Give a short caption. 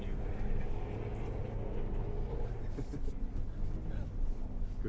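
Engine and tyre noise inside the cabin of a Ford 4x4 being driven on ice and snow, the engine note rising and falling as the throttle is worked.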